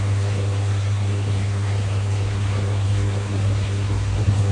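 Aquarium pump and filter running: a steady low hum with a constant wash of trickling water.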